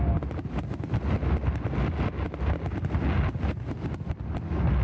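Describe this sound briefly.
Aerial fireworks shells bursting and crackling in a rapid, unbroken barrage, many bangs overlapping with no pause between them.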